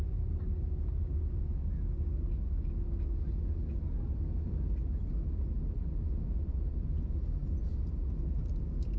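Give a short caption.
Cabin noise of an Airbus A320 rolling out after landing, heard from inside the cabin over the wing: a steady, heavy low rumble of the engines and the wheels on the runway and taxiway, with a faint steady hum.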